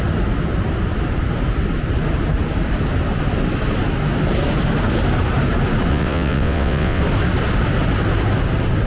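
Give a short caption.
Heavy road traffic running steadily, with a constant low rumble of passing vehicles and no single sound standing out.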